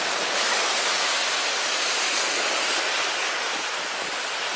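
Surf breaking and washing against a rocky shore in a heavy swell: a steady rush of water.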